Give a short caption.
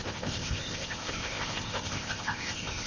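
Dogs panting.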